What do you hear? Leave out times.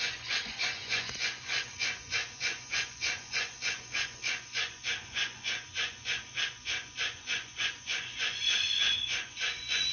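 Model Adams 415 radial tank locomotive's DCC sound decoder playing steam exhaust chuffs through the model's onboard speaker.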